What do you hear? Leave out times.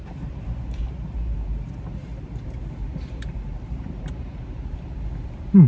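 Soft gulps and small clicks from plastic soda bottles being drunk from and handled in a quiet car cabin with a low hum.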